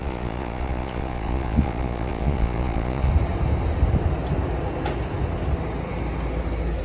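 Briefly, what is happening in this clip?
Airport apron noise: a steady low rumble of aircraft and ground equipment running.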